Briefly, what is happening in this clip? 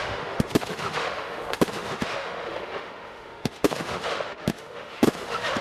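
Consumer firework barrage cake (Zeus Fireworks Blinking Gauntlet) firing shot after shot.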